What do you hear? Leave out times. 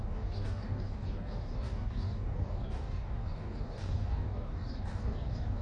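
Small birds chirping again and again over a steady low rumble.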